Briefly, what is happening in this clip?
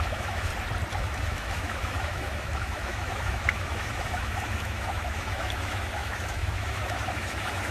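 Steady rush and gurgle of moving water around a boat, over a constant low rumble, with a faint hum coming and going.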